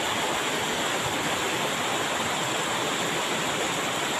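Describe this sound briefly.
Fast mountain stream rushing over boulders, with a waterfall close behind: a steady, unbroken rush of water.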